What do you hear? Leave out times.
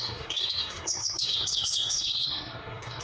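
Himalayan goldfinch singing: rapid twittering phrases of chirps and trills, in several bouts with short pauses between.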